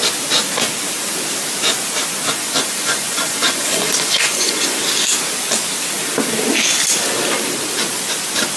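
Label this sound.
marker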